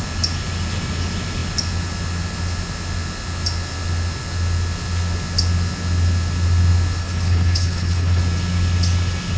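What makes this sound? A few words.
aircraft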